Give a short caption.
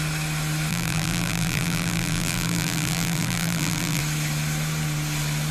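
Jet ski engine running at a steady cruising speed.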